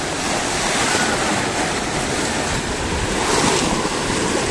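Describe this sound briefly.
Sea waves washing onto the shore, swelling and easing in surges, with wind buffeting the microphone.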